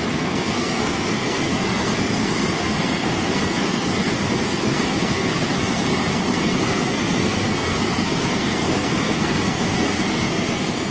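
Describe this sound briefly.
The Zambezi River pouring over the lip of Victoria Falls.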